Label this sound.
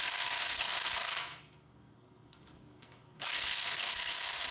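impact wrench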